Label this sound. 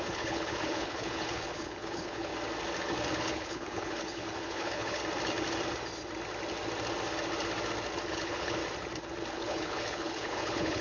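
sewing machine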